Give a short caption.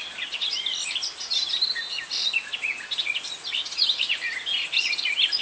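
Many small birds chirping and trilling together in a busy, continuous chorus of short high notes.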